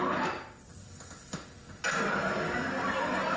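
Voices and background noise on an old videotape recording cut out a little under half a second in, with a single click in the gap. The sound then comes back abruptly about a second and a half later, at a cut between recorded scenes.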